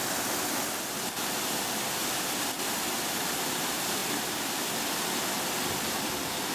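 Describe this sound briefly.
Raw wastewater gushing out of large pipe outlets into an open concrete channel, a steady rushing of churning water.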